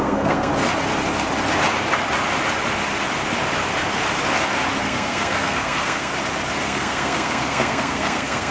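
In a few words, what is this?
wood crusher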